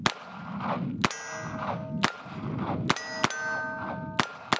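Rock Island Armory AL22 .22 LR revolver firing seven shots, about one a second and closer together near the end, each hit answered by a steel target ringing with a bright clang.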